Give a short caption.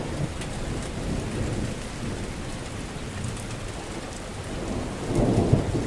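Steady rain falling on wet ground and puddles.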